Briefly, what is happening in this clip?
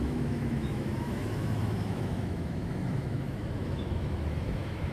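Diesel semi-trucks hauling shipping containers running past on the road.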